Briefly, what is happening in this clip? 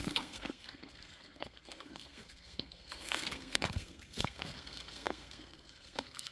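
Lamb eating pellets from a plastic feeder: irregular faint nibbling and nosing in the pellets, with a few louder bursts of animal noise.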